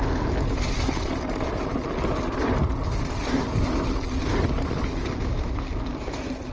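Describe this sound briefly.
Wind rushing over the camera microphone as a mountain bike descends a leaf-covered dirt trail, the tyres rolling and the bike rattling over bumps, with a steady hum underneath.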